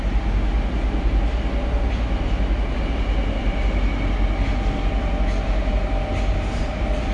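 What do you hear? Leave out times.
Tokyo Metro 02 series subway train running at speed, heard from inside a passenger car: steady rumble and rolling noise with faint clicks of the wheels over rail joints.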